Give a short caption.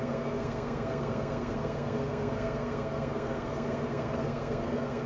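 Ceiling light-and-fan combo exhaust fan running, a steady hum over an even whoosh of air with no change.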